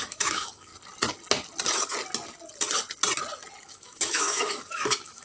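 A spatula stirring a watery bottle gourd curry in a pan, with repeated irregular scrapes and clinks against the pan.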